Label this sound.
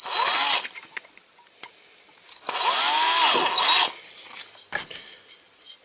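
drill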